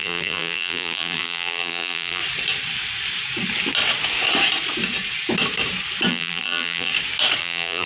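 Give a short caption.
A metal spoon stirring potatoes and carrots in a tomato masala in an aluminium pot, the spoon clicking and scraping against the pot again and again over a steady sizzle of frying.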